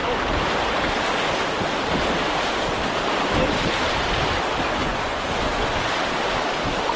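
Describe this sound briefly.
Whitewater rapids rushing and churning around a fishing kayak, a steady loud roar of moving water, with gusts of wind buffeting the camera microphone.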